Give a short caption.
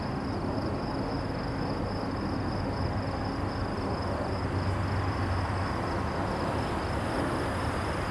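Steady, distant low rumble of vehicles, with a continuous high-pitched whine above it.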